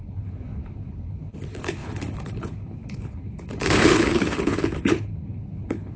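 Metal chain strap of a Saint Laurent Niki shoulder bag rattling and clinking as it is lifted and shifted, loudest for about a second around four seconds in, with lighter handling clicks before it.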